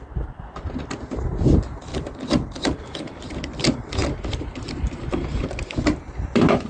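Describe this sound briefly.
Screwdriver backing T25 Torx screws out of a pickup's tail-light mount: a run of small quick clicks and metallic clinks.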